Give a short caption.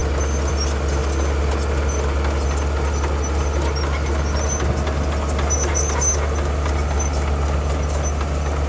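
Komatsu D41E crawler bulldozer's diesel engine running steadily under load with a deep drone as its blade pushes gravel.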